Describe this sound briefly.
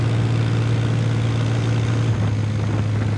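Light propeller aircraft engine droning steadily in flight.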